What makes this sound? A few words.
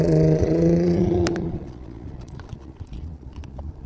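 car engine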